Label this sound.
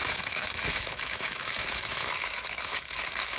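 plastic bag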